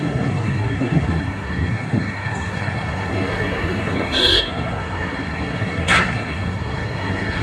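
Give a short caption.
Busy city street traffic.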